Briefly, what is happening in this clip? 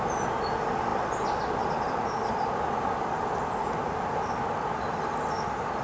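Steady outdoor background hiss and hum.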